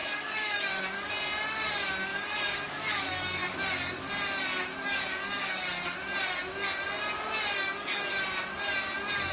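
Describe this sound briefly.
Handheld electric planer running as it is pushed in passes along a trembesi (rain tree) hardwood slab, its motor whine wavering in pitch as the blades bite and cut shavings.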